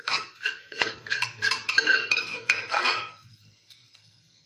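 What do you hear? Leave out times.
Metal spoon clinking and scraping against a stainless steel bowl in two bursts of quick strokes, the steel ringing briefly after each.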